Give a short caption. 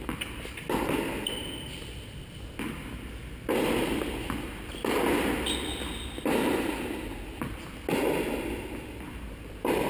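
Tennis rally.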